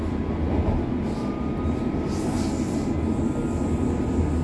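Berlin U-Bahn F92 train running through a tunnel, heard from inside the car. A steady loud rumble of wheels on track, with faint thin whining tones from the drive above it.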